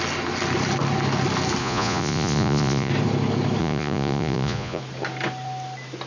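Pickup truck engine running as it tows a boat trailer forward, dropping to a quieter steady idle about four and a half seconds in, with a few clicks near the end.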